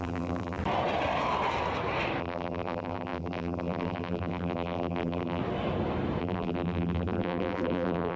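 A fixed-wing aircraft's engines passing, a loud rushing noise that jumps up about half a second in and swells again near the end.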